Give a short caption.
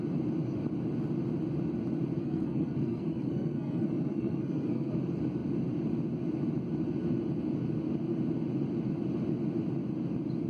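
Steady cabin roar inside a Boeing 737-800 climbing after takeoff: its CFM56 turbofan engines and the rushing air, deep and unchanging throughout.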